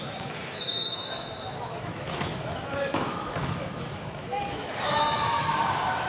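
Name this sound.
volleyball game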